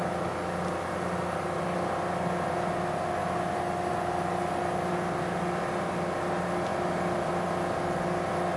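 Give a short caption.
Steady drone of running shipboard machinery.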